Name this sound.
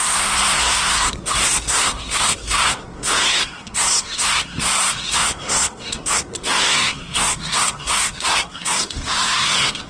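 spray can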